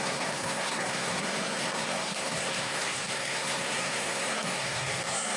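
OO gauge model passenger train running along the track: a faint steady running sound with many small, irregular clicks from the wheels on the rails.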